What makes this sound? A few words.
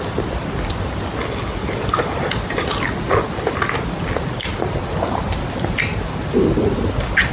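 eating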